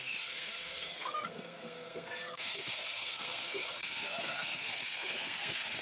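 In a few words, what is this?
circular saw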